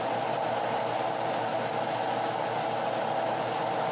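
Steady background hiss with a faint, even hum underneath; no sudden sounds.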